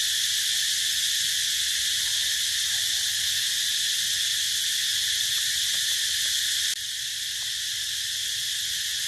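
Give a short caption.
Steady, dense high-pitched chorus of insects buzzing without a break.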